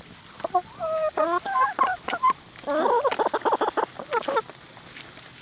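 Plymouth Barred Rock chickens calling in short pitched clucks, with a fast run of clucks about two and a half seconds in, then falling quiet near the end.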